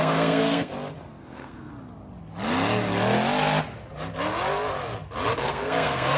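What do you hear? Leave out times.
Rock bouncer buggy engines revving hard in repeated throttle bursts, the pitch climbing and falling with each blip.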